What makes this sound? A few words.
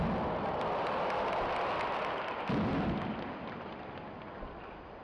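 fireworks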